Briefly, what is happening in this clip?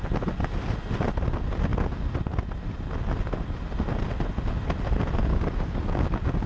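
Steady wind rushing over the camera's microphone on a motorcycle at freeway speed, with road and traffic noise mixed beneath it.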